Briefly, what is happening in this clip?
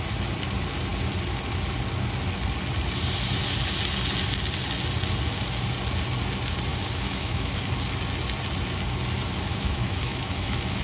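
A steady low mechanical hum with a hiss, like a fan or motor running.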